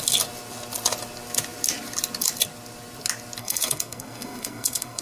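Clear adhesive tape being handled and pressed down by nitrile-gloved fingers: scattered small crackles and clicks, with a brief cluster about three and a half seconds in.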